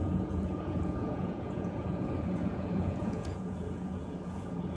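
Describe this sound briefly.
Engine and road noise of a vehicle climbing a winding mountain road, heard from inside the cabin as a steady low hum.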